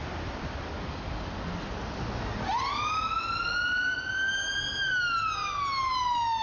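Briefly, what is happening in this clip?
Road traffic noise.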